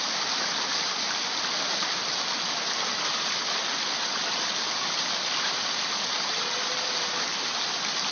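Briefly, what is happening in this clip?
A small artificial waterfall falling from a rock face into a pool, making a steady, even rush of splashing water.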